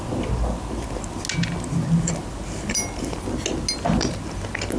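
Close-miked chewing of a soft sprinkle-topped donut, with scattered wet mouth clicks, and a couple of light clinks near the middle.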